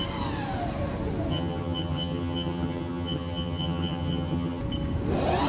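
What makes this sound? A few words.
CNC lathe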